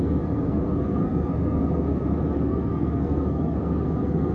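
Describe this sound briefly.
Steady jet engine and airflow noise inside the cabin of an Airbus A321-200 in flight: a constant low rumble with a steady whine running over it.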